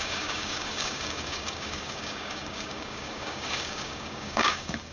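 Scratching and rustling of a cat wrestling and kicking at a fabric toy on carpet, with many small scrapes and clicks, then one sharp knock near the end.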